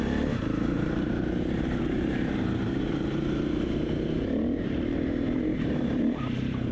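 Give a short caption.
KTM 350 EXC-F's single-cylinder four-stroke engine running under way, its pitch rising and falling with the throttle.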